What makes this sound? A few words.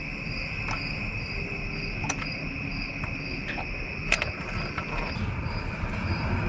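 socket wrench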